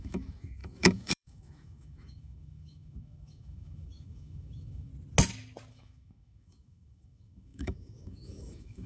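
A CZ 452 .22 LR rimfire bolt-action rifle firing: sharp cracks about a second in and about five seconds in, the second with a short ringing after it, with lighter clicks and knocks between them.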